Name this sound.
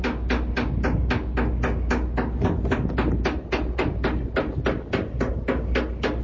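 chipping hammer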